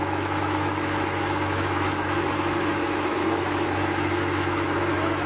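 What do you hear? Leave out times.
Hollow-block making machine running with a steady mechanical hum while concrete mix is compacted in its steel mold.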